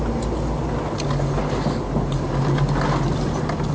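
Jeep engine running at low revs with a steady low hum as it crawls a rough off-road trail, with a few sharp clicks and knocks from the vehicle.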